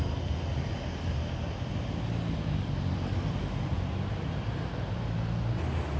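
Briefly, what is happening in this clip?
A VBZ Flexity low-floor tram rolls past close by over curved junction track with a steady low rumble.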